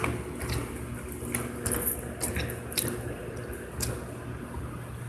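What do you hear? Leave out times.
Irregular clicks and rustles of handling noise close to the microphone, over a steady low hum.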